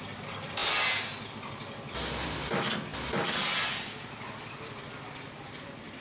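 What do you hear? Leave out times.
Hammer blows on a chisel held against steel reinforcing bar: about six sharp metallic clangs that ring briefly, spaced unevenly, two of them in quick succession, over a steady low hum.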